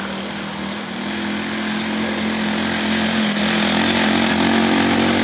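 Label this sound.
go-kart engine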